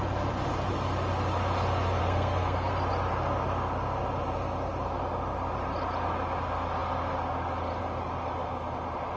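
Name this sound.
vehicle engine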